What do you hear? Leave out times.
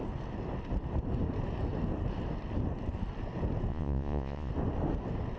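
Wind buffeting the microphone of a chest-mounted action camera on a moving bicycle.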